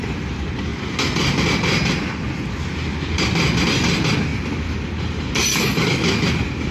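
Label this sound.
freight train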